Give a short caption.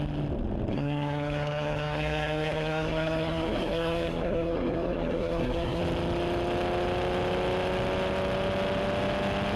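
Onboard sound of the 1951 HW-Alta-Jaguar's Jaguar straight-six racing engine pulling hard, with wind rush from the open cockpit.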